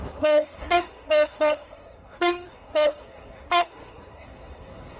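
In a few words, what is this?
train horn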